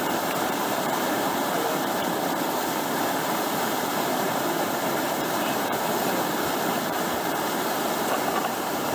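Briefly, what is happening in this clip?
Steady rush of whitewater pouring over a river ledge and through a standing wave.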